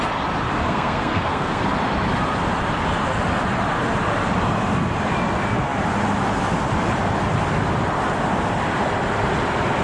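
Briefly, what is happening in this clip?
Loud, steady roar of airliner jet engines during approach and landing, with little change in level.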